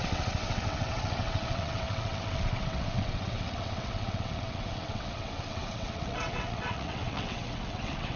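A motorcycle engine chugs close by and fades as the bike rides off through shallow floodwater, leaving a low rumble of traffic. A thin, long, steady tone sounds underneath for most of the time.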